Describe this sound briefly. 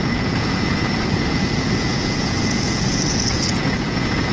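Drilling machine running steadily as a twist drill bores holes through a steel disc under coolant.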